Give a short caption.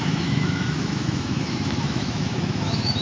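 Steady low rumble of a running motor, like a vehicle engine.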